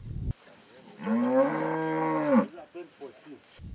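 A cow mooing: one long low call of about a second and a half that rises in pitch at the start and falls away at the end.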